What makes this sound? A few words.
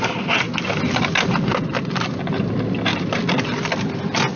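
plastic packaging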